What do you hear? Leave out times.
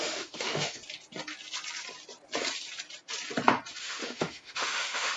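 Clear plastic wrap being torn off a cardboard box and crumpled by hand, crinkling and rustling in uneven spurts with a few sharper crackles.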